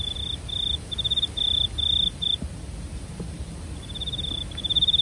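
Insect chirping: short, rapidly pulsed high-pitched trills in quick succession, pausing about two and a half seconds in and starting again near the end.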